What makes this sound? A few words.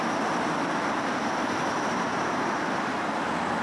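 traffic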